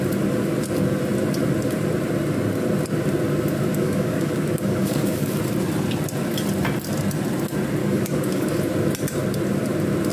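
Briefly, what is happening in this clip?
Egg-coated slices of sticky rice cake frying in hot oil in a pan: steady sizzling and crackling over a low hum.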